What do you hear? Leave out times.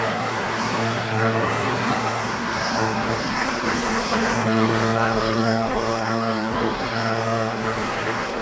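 Grob G120TP's Rolls-Royce 250 turboprop engine and propeller running steadily at low power while the aeroplane taxis: an even propeller drone with turbine hiss.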